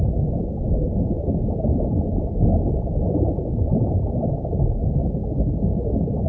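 Deep, muffled underwater ambience: a steady rumble with no high sounds in it, as heard below the sea surface.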